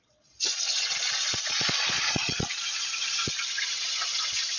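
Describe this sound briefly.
Fish frying in hot oil in a wok.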